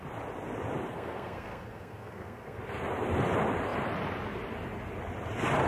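Ocean surf: waves washing in and ebbing away in slow swells every two to three seconds, the loudest swell near the end.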